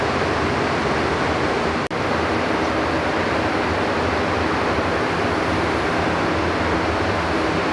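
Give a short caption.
Steady rushing air of a paint spray booth's ventilation fans.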